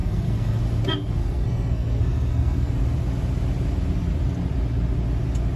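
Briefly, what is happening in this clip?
Steady low drone of a car's engine and tyres heard from inside the cabin while driving.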